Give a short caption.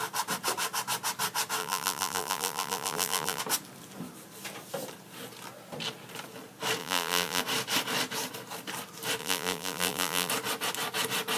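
Coarse 100–150 grit sanding sponge scrubbed rapidly back and forth by hand over hardened epoxy-stick filler on a board corner.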